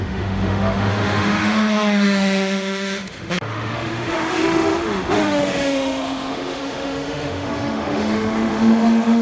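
Classic racing cars at full throttle passing one after another down a wet main straight, their engine notes swelling and shifting in pitch as they go by, over a steady hiss.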